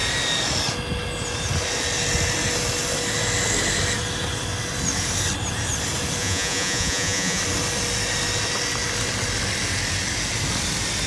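Remote-control scale hydraulic excavator's electric pump motor whining as the arm digs and the machine swings and raises its bucket, the whine shifting in pitch and strength several times as the controls change the load.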